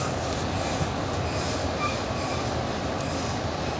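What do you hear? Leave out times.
Interior running noise of an H set (OSCar) double-deck electric train car: a steady rumble and hiss of wheels on rails, with a few faint brief tones.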